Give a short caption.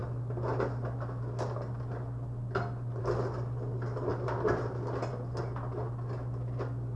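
Tabletop rod hockey game: irregular plastic clacks and knocks as the rods are worked, the players strike the puck and it hits the boards. A steady low hum runs beneath.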